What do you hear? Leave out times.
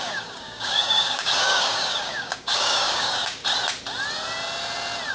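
Cordless drill spinning a chucked hex bit adapter in several short bursts. Each trigger pull brings a motor whine that rises in pitch as it speeds up and falls as it winds down.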